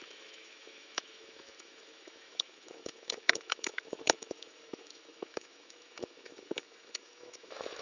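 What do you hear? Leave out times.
Scattered light clicks and knocks.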